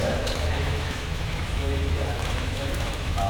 berlin, friedelstraße: backyard window - the city, the country & me: backyard window
stoned tourist party people, neighbour complains about noise, raindrops hitting leaves, strange unidentified "machine" noise
the city, the country & me: july 19, 2012
99 facets of rain